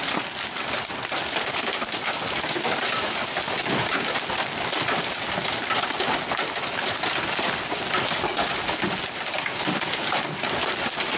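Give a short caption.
Small hail, up to half an inch across, coming down steadily with rain: a dense patter of countless small ticks and impacts.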